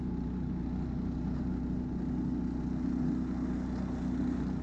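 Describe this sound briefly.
Husky motorized snow tug's engine running steadily at a constant pitch while it tows a sled with a passenger over snow.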